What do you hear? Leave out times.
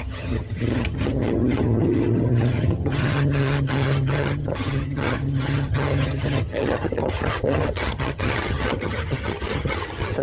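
A cloth headliner in a car being scrubbed by hand with a towel, a dry rubbing in quick repeated back-and-forth strokes.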